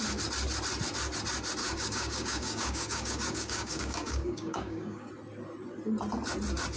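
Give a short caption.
Boiled potato being grated on a stainless steel box grater.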